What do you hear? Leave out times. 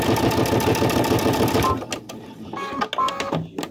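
Brother Innov-is V5 computerised sewing machine stitching at speed with a rapid, even needle rhythm.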